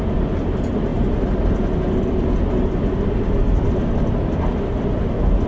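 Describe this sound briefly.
Siemens Desiro class 642 diesel multiple unit running along the line, heard from the driver's cab: a steady low rumble of the diesel engines and the wheels on the rails.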